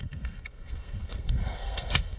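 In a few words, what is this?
shotgun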